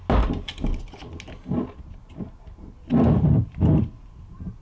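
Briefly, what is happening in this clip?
Small plastic parts clicking and knocking together as a blower fan and its 3D-printed plastic shroud are handled and fitted by hand.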